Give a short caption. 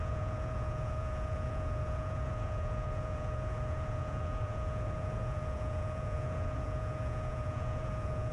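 FPV quadcopter in flight, heard through its onboard camera: a constant high whine holding one pitch over a steady rushing noise and low rumble.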